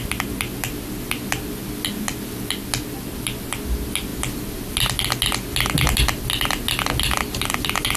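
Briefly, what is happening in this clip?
Gateron Pro Glory Red linear switch in a switch tester, pressed fast and over and over under an ABS keycap: a quick run of light plastic clacks as the switch bottoms out and returns, tested for spring ping.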